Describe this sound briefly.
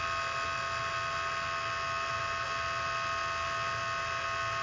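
Refrigeration vacuum pump running steadily with a high whine while it evacuates the air conditioner's refrigerant lines.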